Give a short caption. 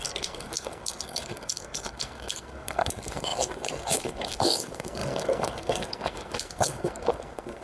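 Close-miked eating of glazed pork belly: wet chewing, biting and lip-smacking in a fast, irregular run of sharp clicks, with a few louder smacks along the way.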